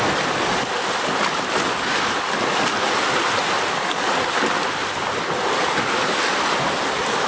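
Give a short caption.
Water rushing and splashing past the hull of a Telstar 28 trimaran under sail, with wind buffeting the microphone.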